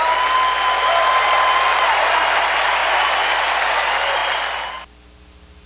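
A steady noisy wash with a faint held tone, part of the countdown's background soundtrack, that cuts off abruptly a little over four and a half seconds in.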